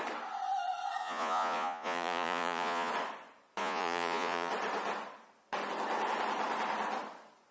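Shoebill clattering its bill in rapid machine-gun-like rattles, about five bursts that each start abruptly and die away over a second or two. This is the display that is tied to courtship.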